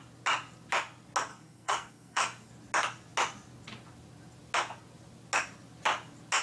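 Wooden kendama ball clacking into the cups about twice a second as it is tossed up and caught over and over (the 'juggling' trick). The rhythm breaks off briefly a little past halfway, then picks up again.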